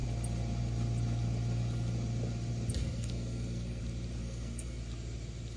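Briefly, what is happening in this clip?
A steady low mechanical hum, like a motor or engine running.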